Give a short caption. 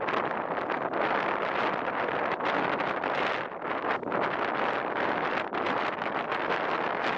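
Strong wind buffeting the microphone: a continual gusting rush.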